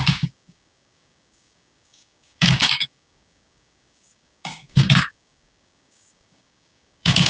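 Three short clusters of computer keyboard typing and mouse clicks, each under half a second, with dead silence between them.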